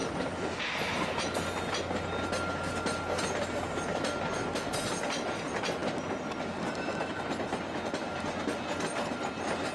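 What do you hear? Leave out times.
VIA Rail passenger train of LRC coaches rolling past at low speed, wheels clattering over rail joints and switches, with a few brief high wheel squeals. The sound slowly fades as the train moves away.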